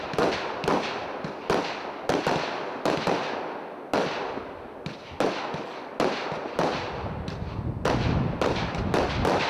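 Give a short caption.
Fantazia 'Z Wars' 100-shot firework cake firing: after a short rising hiss.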